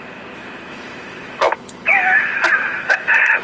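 An FM amateur repeater transmission heard through a mobile ham radio transceiver's speaker. The squelch opens on a steady carrier hiss, there is a sharp click about 1.4 seconds in, and a narrow-band voice starts coming through just after one and a half seconds in.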